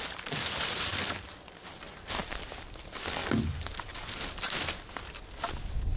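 A small axe chopping into a dry dead branch: one sharp, loud chop about halfway through and another right at the end. Between the chops, rustling and footsteps on the dry leaf litter and twigs of the forest floor.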